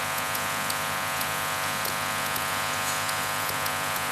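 Room tone: a steady low electrical hum with faint hiss and a few faint ticks.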